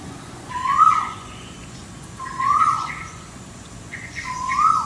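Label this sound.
bird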